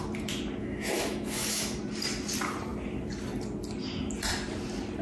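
Boiled crawfish being peeled and cracked by hand and eaten: scattered short cracks, clicks and wet smacks, the loudest a sharp one about four and a half seconds in, over a steady low hum.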